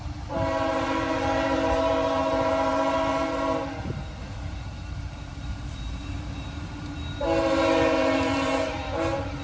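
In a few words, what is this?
train horn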